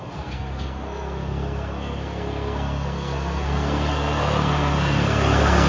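A motor vehicle passing close by: its engine grows steadily louder as it approaches, is loudest about five and a half seconds in, and begins to fade.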